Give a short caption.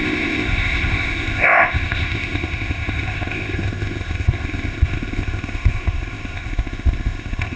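Yamaha TT-R125 dirt bike's single-cylinder four-stroke engine running steadily.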